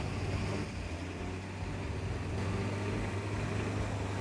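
Land Rover Series II engine running steadily as the vehicle wades through deep muddy water, with water churning and splashing around the wheels.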